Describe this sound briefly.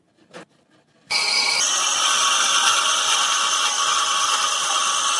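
Bandsaw cutting lengthwise through a thick wooden board.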